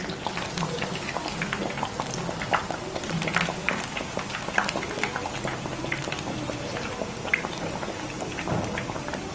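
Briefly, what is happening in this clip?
Batter-coated fish pieces frying in hot mustard oil in a pan.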